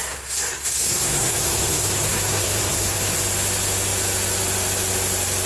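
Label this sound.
car engine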